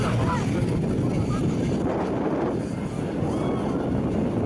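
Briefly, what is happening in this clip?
Portable fire pump engine running steadily at idle, with voices of people talking over it.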